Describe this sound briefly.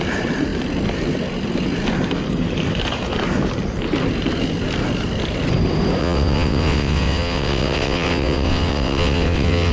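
Mountain bike being ridden.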